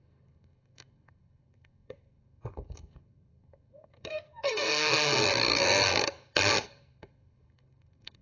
Sound effects > Objects / House appliances
Squeaky chair 2 - Dji-mic3
Subject : My squeaky office chair before applying some WD-40 (it fixed it a charm). Date YMD : 2025 October 21 Location : Indoor. Hardware : Dji-Mic3 internal recording. Weather : Processing : Trimmed and normalised in Audacity.
squeeky, grincing, mic3, metal, Dji-Mic3, chair, squeak, Omni, office-chair, Dji, squeaky